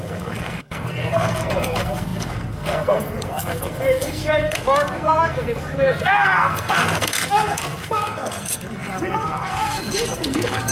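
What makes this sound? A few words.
voices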